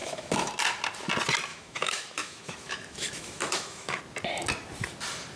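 Plastic DVD case handled and opened: an irregular run of sharp plastic clicks and taps, as the case snaps open and the disc is pulled off its centre hub.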